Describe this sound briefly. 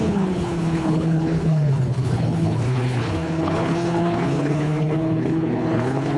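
Engines of two folk-race cars revving hard on a gravel track, more than one engine heard at once, their pitch rising and falling as they accelerate and lift.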